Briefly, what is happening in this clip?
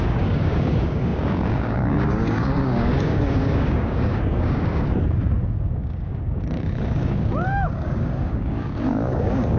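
2020 TM 300 EN two-stroke dirt bike engine revving up and down hard under throttle, its pitch rising and falling through the gears, with heavy wind noise buffeting the microphone.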